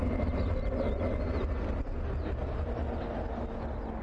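Jet noise from a Panavia Tornado's twin RB199 turbofans as the fighter climbs away after takeoff: a deep, continuous rumbling roar that slowly fades as it recedes.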